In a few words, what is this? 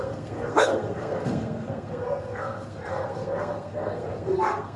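dog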